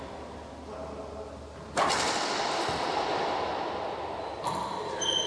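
Racquetball play in an enclosed court: sharp hits that echo off the walls, the loudest about two seconds in and another about four and a half seconds in. Near the end a high squeak of a sneaker on the hardwood floor.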